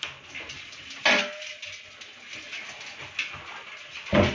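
Handling of live crabs taken from a water tank by hand. About a second in there is a single sharp clack that leaves a short ringing tone, and near the end a dull, heavier thump, with a few small ticks between.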